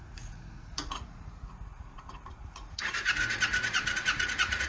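Kawasaki Ninja 250 (EX250) parallel-twin engine spun over by its electric starter with the spark plugs out and the throttle wide open, as for a compression test: a few sharp clicks, then about three seconds in a steady starter whine with a quick even pulse as the engine turns over without firing.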